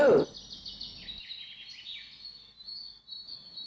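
Birds chirping: a run of short, high chirps that each fall in pitch, then a thin, steady high trill near the end. A voice stops about half a second in.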